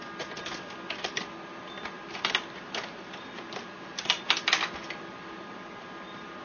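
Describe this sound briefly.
Irregular plastic clicks and knocks of an Acer Aspire E 15 laptop being handled: the battery being fitted back in, and the laptop set down and opened. A steady faint hum runs underneath.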